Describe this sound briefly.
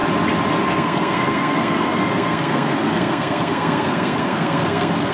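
Water running steadily from a spray-head faucet into a stainless steel sink, splashing over a fish fillet and knife being rinsed under it by hand.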